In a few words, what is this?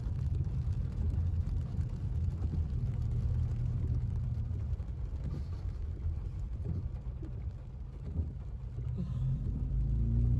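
car interior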